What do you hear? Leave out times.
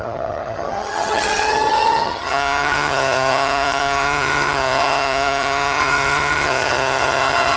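A car engine revving up.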